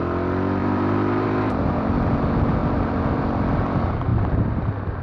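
ATV (quad bike) engine revving up, its pitch rising for about a second and a half, then dropping suddenly and running on, easing off near the end.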